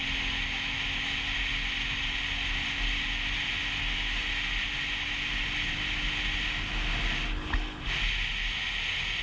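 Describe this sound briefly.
Motorcycle riding at road speed, heard from on board: the engine running under a steady rush of wind on the microphone.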